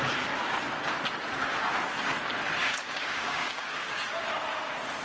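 Rink bandy play on the ice: a steady scrape and hiss of skates, with a few sharp clacks of sticks and ball.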